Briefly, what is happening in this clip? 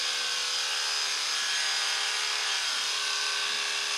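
Cordless electric horse clippers running steadily, buzzing as they cut the long feather hair from a Friesian horse's fetlock.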